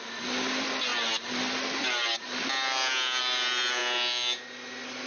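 Old Makita benchtop thickness planer running with a steady motor whine while planing an ash board. Its pitch sags briefly around two seconds in as the cutterhead takes the cut, then recovers.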